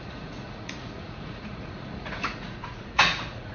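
Plastic fittings of a hanging fluid bag being handled: a few light clicks and one louder clack about two and a half seconds in, over a steady room hum.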